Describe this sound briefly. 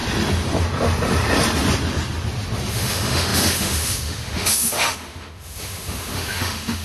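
Coal cars of a freight train rolling past close by: a steady rumble of steel wheels on rail with irregular clicking and clatter as the wheels cross rail joints.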